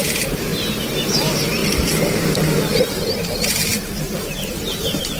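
Two quick bursts of camera shutter clicks, one right at the start and another about three and a half seconds in, over low murmuring voices and small birds chirping.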